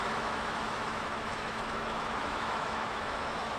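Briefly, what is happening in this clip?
New Holland CR combine harvesters working in standing rapeseed, with their engines, headers and threshing gear running. The result is a steady, even machine noise with a faint steady whine.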